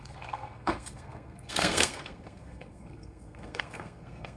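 Soft rustling and handling clicks as clothes are moved about, with a short knock just under a second in and a louder rustle about two seconds in.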